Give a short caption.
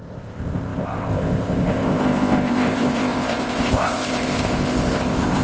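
A Wooldridge 32-foot Super Sport Offshore Pilothouse motorboat running at speed: a steady engine drone under loud rushing water and wind on the microphone.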